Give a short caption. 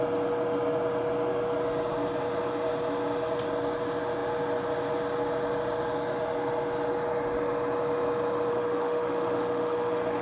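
Steady hum of a small electric fan-driven bench machine, carrying a constant tone.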